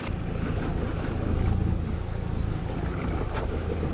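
Wind buffeting the microphone on a boat at sea: a steady low rumble, with a few faint clicks.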